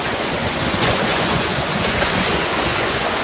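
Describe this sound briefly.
Sea surf washing on the shore.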